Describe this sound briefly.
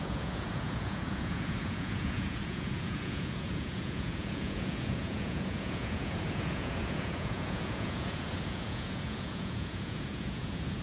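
Heavy ocean surf breaking and washing up a sand beach: a continuous roar, heavy in the low end.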